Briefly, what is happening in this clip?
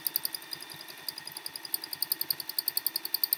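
Domestic sewing machine stitching in free-motion quilting.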